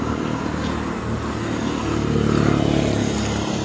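Road traffic passing close by: a motor vehicle's engine and tyre noise that builds toward the middle and then fades.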